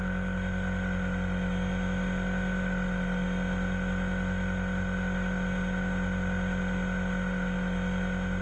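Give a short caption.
Electric T-Rex 450-clone RC helicopter in flight, heard from a camera mounted on it: the motor, gears and rotors run with a loud, steady whine whose pitch barely changes.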